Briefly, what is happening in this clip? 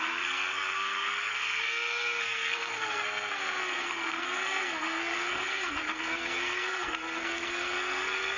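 Racing motorcycle engine heard onboard, accelerating hard from a race start.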